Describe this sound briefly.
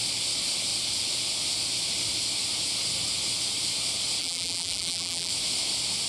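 Chorus of summer cicadas: a steady high-pitched buzzing.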